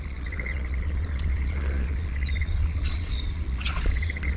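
Frogs calling in short pulsed trills, repeated roughly once a second, with thin bird chirps higher up.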